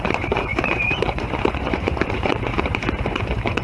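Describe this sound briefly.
A steady low rumble of many dirt-bike engines idling together on a race start grid.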